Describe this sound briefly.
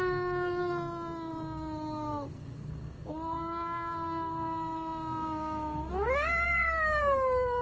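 Domestic cat yowling.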